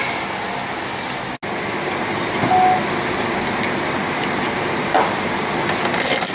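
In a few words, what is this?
metal parts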